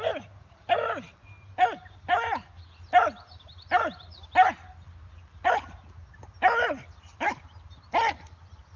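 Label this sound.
dog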